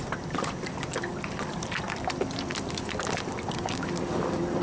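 Water lapping around a sailboat's hull and an inflatable tender tied alongside, with scattered small irregular knocks and clicks as a rope line is handled in the tender.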